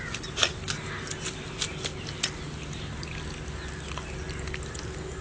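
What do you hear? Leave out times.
Wet squelching and dripping from a hand squeezing water out of chopped banana blossom over a bowl of soaking water.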